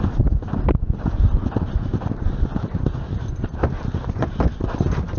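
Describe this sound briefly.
Grey horse galloping cross-country, heard from the saddle: a fast, steady run of hoofbeats on turf and dirt, with a low rumble underneath.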